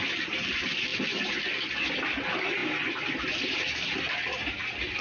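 Water poured from a plastic dipper over a dog, splashing off its coat onto a tiled floor in uneven surges.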